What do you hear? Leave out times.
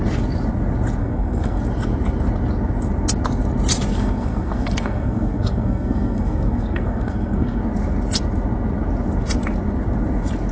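Close-up chewing of a sub sandwich, with scattered wet mouth clicks and smacks, over a steady low hum of the car's air conditioning.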